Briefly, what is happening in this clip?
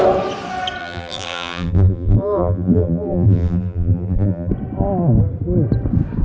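Basketball game in a gym: a ball bouncing on the hardwood court and sharp knocks, with indistinct voices echoing through the large hall.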